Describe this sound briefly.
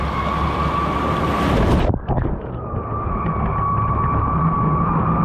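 Electric motor of a radio-controlled bait boat, heard up close, running with a steady high whine as it drives out through breaking surf, over a rush of water and spray.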